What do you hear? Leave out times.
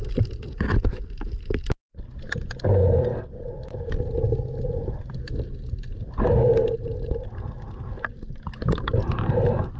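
Underwater noise picked up by a camera in the sea: water gurgling and sloshing against the housing, with many irregular sharp clicks and low muffled thumps.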